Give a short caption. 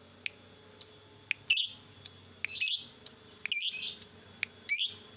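A lovebird's long rapid chattering trill, the prized 'ngekek panjang'.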